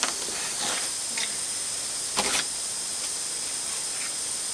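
Steady hiss of a lit gas torch left burning, with a brief faint knock about two and a half seconds in.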